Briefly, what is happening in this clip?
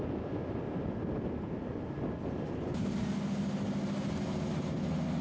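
Diesel engines of harbor tugboats and a workboat running, with water churning in their wakes.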